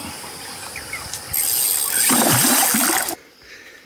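Spinning reel being cranked while a hooked fish pulls on the bent rod. The reel's gears whirr in a long burst from about one and a half seconds in, which cuts off suddenly.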